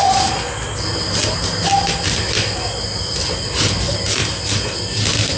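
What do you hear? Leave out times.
A kitchen knife cutting through a whole watermelon.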